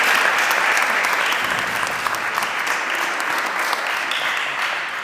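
Audience applauding, the clapping slowly thinning and dying away near the end.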